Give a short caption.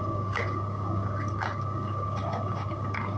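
Small dog chewing and mouthing at a toothbrush and toothpaste while its teeth are brushed, giving a few soft clicks over a steady low hum and faint high tone.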